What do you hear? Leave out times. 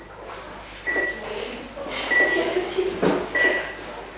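Operating-theatre heart monitor beeping a steady pulse.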